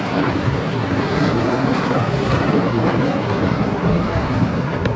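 Steady rushing noise of wind on the microphone and water moving around a small fishing boat, with no engine tone.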